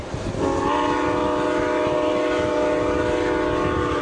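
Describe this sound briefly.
ATSF 3751 steam locomotive's chime whistle sounding a series of long blasts, separated by brief breaks, with the pitch bending as each blast starts and stops. Underneath runs the steady rumble and clack of the moving train's wheels.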